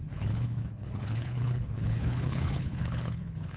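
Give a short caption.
Rock-crawler off-road vehicle's engine running under load and revving in repeated surges as it climbs over boulders.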